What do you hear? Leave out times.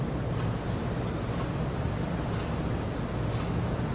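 Steady low hum of room background noise, with no sudden sounds.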